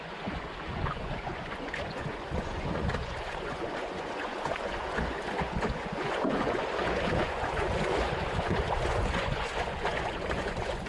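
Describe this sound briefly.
Water splashing and rushing around a kayak, with irregular paddle splashes.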